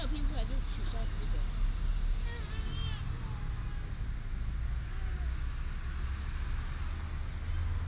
乳山遊客中心, Kinmen County - Mother and child
In the next port, Mother and child